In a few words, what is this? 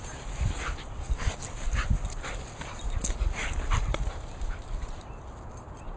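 dog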